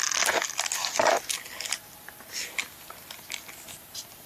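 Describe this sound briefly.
Plastic parts bags and packaging crinkling and rustling as small circuit boards are handled.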